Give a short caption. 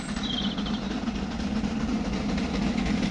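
A steam locomotive hauling a train of carriages approaches.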